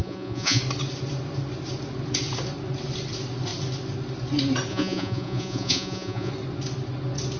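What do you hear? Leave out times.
Kitchen utensil handling: a few sharp clinks and knocks of a metal spoon and a pot lid at the stove.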